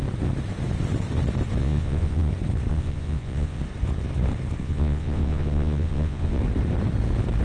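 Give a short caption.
Triumph Tiger 955i's three-cylinder engine running under way, with heavy wind rush on a mirror-mounted microphone.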